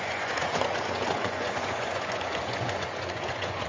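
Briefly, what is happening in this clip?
Hornby OO gauge King class model steam locomotive running along the track.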